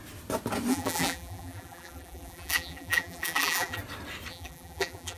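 Small metal clicks and clinks of bolts being handled and started into an engine case cover, in a few short scattered clusters, the busiest about three and a half seconds in.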